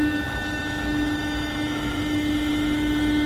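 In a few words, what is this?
hydraulic power unit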